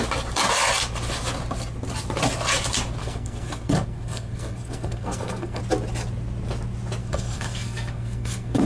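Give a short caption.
Off-camera handling noises: scattered rustling and clicking with a few sharp knocks.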